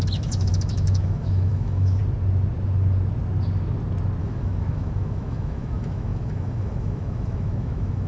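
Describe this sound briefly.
Waterfront ambience: a steady low rumble.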